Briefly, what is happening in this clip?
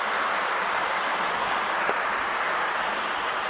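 Waterfall rushing steadily, a continuous hiss of falling water.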